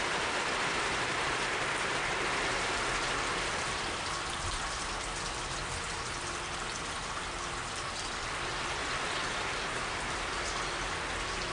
Medium heavy rain 2
background, weather, soundscape, atmos, ambience, atmosphere, rain, atmo, background-sound, ambient